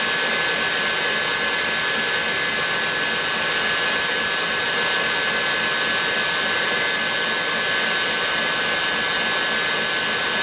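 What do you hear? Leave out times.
Stand mixer's motor running steadily with a high whine, its wire whisk beating egg whites into meringue in a stainless steel bowl.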